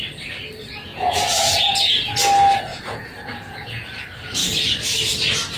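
A pigeon squab peeping: two short steady calls, about a second and a half and two seconds in, with a rustling hiss around them and again near the end.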